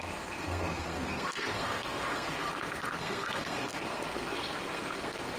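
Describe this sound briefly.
Grated coconut squeezed by hand in water for coconut milk, the liquid trickling and splashing, with scattered small bird chirps.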